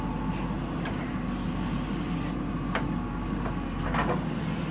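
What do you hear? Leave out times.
JCB 3DX backhoe loader's diesel engine running steadily under load as the backhoe lifts and swings a bucket of soil over to a tipper truck and back.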